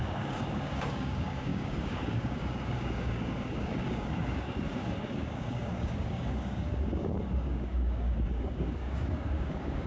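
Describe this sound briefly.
Caterpillar 312 hydraulic excavator working, its diesel engine running with a steady low drone as it loads dirt into a dump truck, with a few sharp knocks now and then.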